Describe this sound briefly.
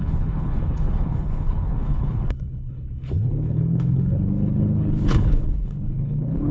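Audi RS7's twin-turbo 4.0-litre V8 heard from inside the cabin under hard acceleration.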